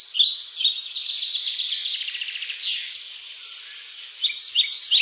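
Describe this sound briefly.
Songbirds chirping and singing, a dense run of short high notes.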